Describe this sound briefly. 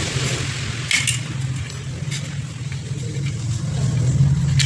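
A few sharp clicks and taps of small parts as the rewound coil of a ding-dong doorbell is set into its housing.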